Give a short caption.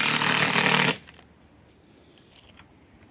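Cordless drill with a socket running in short spells to drive nuts on rail bolts.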